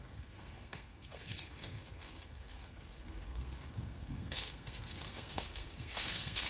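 Paper seal strip being peeled off a roll of aluminium foil with a few small ticks and tearing, then the foil crinkling as it is unrolled, growing louder near the end.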